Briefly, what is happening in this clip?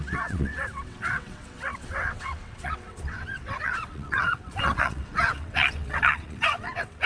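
A pack of Italian black-and-tan hounds (segugi italiani nero focato) giving tongue on a hare's trail: many rapid, high, repeated yelping bays from several dogs at once.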